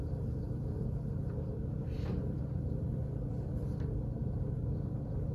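Steady low hum of room tone, with a few faint brief scuffs from a felt eraser wiping the whiteboard and a sheet of paper being handled.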